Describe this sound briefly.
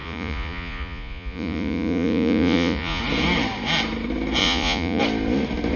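KTM 250 XC two-stroke dirt bike engine under race throttle, its revs climbing and falling again and again with gear changes and on and off the gas, with wind noise and occasional knocks from the rough trail.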